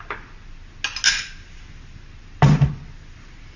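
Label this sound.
spoon and bowl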